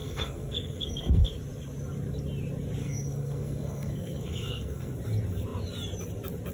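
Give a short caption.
Small birds chirping in the background, with light ticks and taps of a small paintbrush working on a leather bag.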